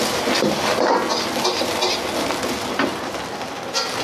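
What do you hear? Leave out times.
Beaten egg sizzling in hot oil in a wok, stirred with a metal ladle that clicks and scrapes against the pan, with quick runs of ladle strokes.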